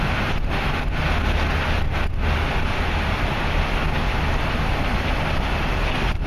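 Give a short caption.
Steady low rumble of a vehicle's engine and tyre noise heard from inside the cab while driving slowly through a road tunnel.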